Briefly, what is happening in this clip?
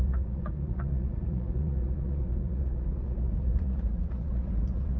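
Scania R500 truck's diesel engine running at low city speed, heard inside the cab as a steady low rumble.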